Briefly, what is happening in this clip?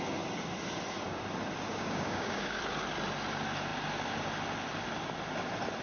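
Vintage Dalian streetcar.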